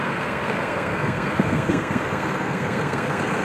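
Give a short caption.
Tractor pulling a Welger round baler through a hay windrow, its engine and the baler's pickup and chamber running steadily.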